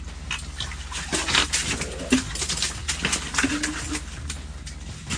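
A walleye being landed through an ice-fishing hole: water splashing and the fish flopping and knocking against the ice and gear, a flurry of sharp knocks with a couple of short low grunts about midway, over a steady low hum.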